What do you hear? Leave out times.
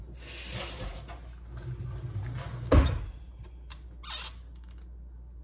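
A person eating ice cream with a spoon.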